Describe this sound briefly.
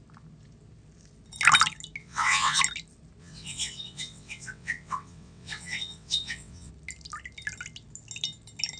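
Close-miked water dripping and splashing in irregular bursts, with wet squishing and rubbing as a soaked object is squeezed and wiped against a china saucer and a ceramic bowl.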